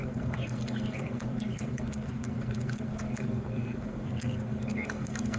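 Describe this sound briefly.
Young fox squirrel nibbling and chewing a chunk of melon held in its paws: a fast, irregular run of small wet clicks, over a steady low hum.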